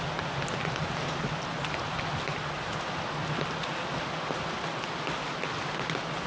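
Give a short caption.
Outdoor forest ambience recorded through a homemade binaural microphone while walking a leaf-strewn dirt trail: a steady rustling hiss with scattered sharp crackles of leaves and twigs underfoot.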